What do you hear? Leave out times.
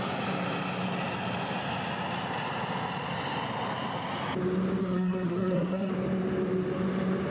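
Claas Jaguar 870 self-propelled forage harvester running under load as it chops maize and blows it into a trailer, with a John Deere tractor running alongside: a steady, loud mechanical drone.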